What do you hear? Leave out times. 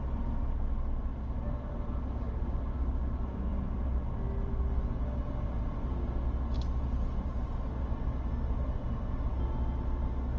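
Car being driven, a steady low rumble of engine and tyres on the road.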